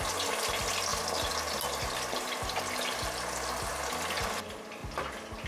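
Marinated chicken pieces deep frying in hot oil, a steady crackling sizzle of rapidly bubbling oil. A sharp click sounds about one and a half seconds in, and the sizzle turns quieter near the end.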